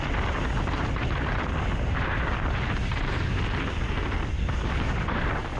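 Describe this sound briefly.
Wind buffeting a helmet-mounted action camera's microphone during a fast mountain-bike descent on a Canyon Strive enduro bike. Under it is the steady rumble of tyres on a frozen dirt trail, with frequent small knocks as the bike chatters over bumps.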